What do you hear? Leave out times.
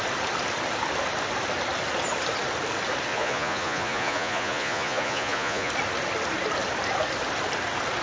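Running water rushing steadily, like a stream, with no change in level.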